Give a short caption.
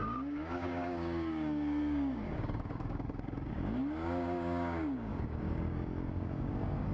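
Sport motorcycle ridden at road speed: the engine runs under a steady rush of wind over the helmet-mounted microphone.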